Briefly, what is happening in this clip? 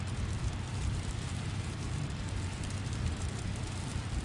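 Steady low rumble with an even hiss over it, the outdoor background noise of a city street.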